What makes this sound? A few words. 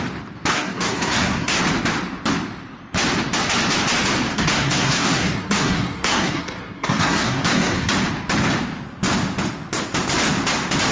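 firecracker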